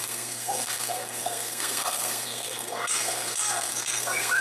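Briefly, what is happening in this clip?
Garden hose spraying water in a steady hiss.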